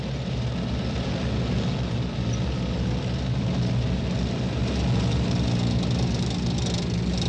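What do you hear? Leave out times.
Column of Chieftain tanks driving past, their engines running with a steady low drone.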